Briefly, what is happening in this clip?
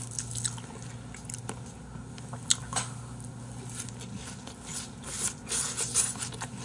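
Close-miked eating sounds: chewing and biting mouthfuls of raw salmon and beef tartare, with scattered sharp clicks of chopsticks against dishes, over a low steady hum.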